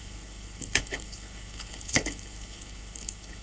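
A fork working through a plate of chowmein noodles: wet noodles squish as they are twirled and lifted, and the fork clicks sharply against the plate twice, about a second apart. A steady low hum runs underneath.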